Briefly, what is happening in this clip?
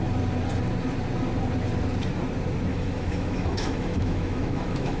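Steady low hum of an idling vehicle engine.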